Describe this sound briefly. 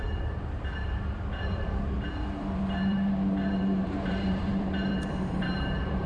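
Diesel locomotives of a freight train passing at close range, including a Kansas City Southern GE ES44AC: a steady low rumble of engines and wheels on rail, with a high ringing tone and regular clicks as the wheels cross rail joints.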